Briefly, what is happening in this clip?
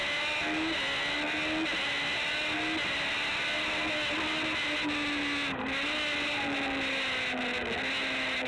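Racing motorcycle engine ticking over quietly.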